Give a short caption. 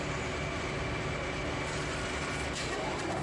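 Automatic drum-liner bag-tying machine and roller conveyor running: a steady mechanical hum with scattered short clicks and knocks from the moving arms.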